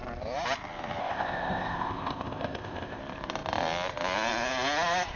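Two-stroke Kawasaki motocross bike revving hard, its engine pitch climbing and dropping with the throttle in repeated surges. The sound breaks off abruptly about five seconds in.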